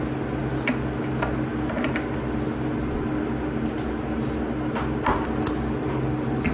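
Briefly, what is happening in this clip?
Tarot cards being handled and turned over on a table: scattered light clicks and taps.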